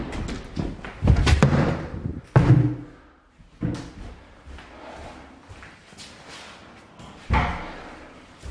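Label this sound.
thumps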